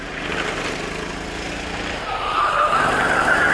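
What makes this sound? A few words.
kart engine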